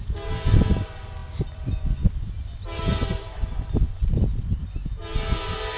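Diesel locomotive air horn sounding a chord in long blasts, about three in a row with short breaks between them, as the train approaches. Irregular low rumbling thumps run underneath.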